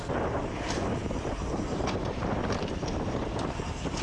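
Wind buffeting the microphone while riding a bicycle through street traffic, a dense low rumble, with a few sharp clicks and knocks from the bike scattered through.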